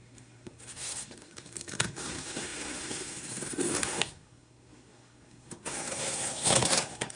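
Knife slitting the packing tape along the seam of a sealed cardboard box, a scratchy, scraping sound of blade through tape and cardboard. After a short pause, louder tearing of tape near the end.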